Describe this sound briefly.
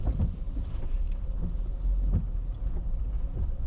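Steady low rumble of engine and road noise inside a moving camper van.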